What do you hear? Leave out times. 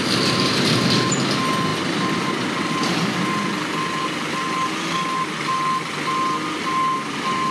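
Front-loading garbage truck reversing.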